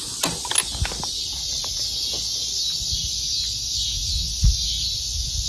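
Steady high chirring of insects on a summer evening, with a few sharp clicks about half a second to half a second in, the loudest two close together.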